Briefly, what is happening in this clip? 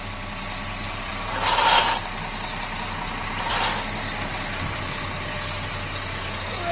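Heavy truck engine running steadily.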